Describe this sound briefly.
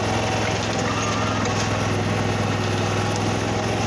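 Smithco bunker rake's small engine running steadily as the ride-on machine drives and rakes through a sand bunker.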